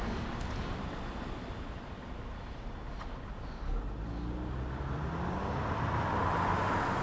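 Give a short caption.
Car driving on a wet road: steady tyre and wind noise.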